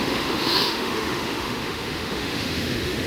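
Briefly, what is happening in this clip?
Small ocean waves breaking and washing up a sandy beach.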